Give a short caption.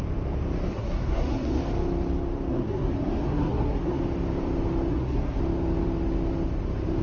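KTM 1290 Super Duke R's V-twin engine running steadily.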